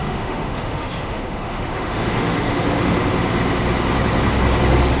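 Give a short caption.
Caterpillar 3406 inline-six diesel in a 1994 Ford L9000 truck running under way down a farm lane, its engine note rising and falling several times as the revs change.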